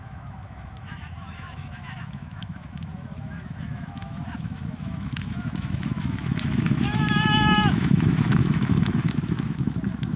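Hooves of a field of racehorses galloping on a dirt track: a low rumble that grows louder and peaks about eight seconds in as the field passes. A short high-pitched call sounds just before the peak.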